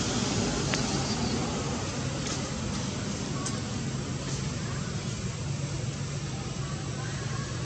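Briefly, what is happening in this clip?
Steady low rumble of outdoor background noise, with a few faint clicks.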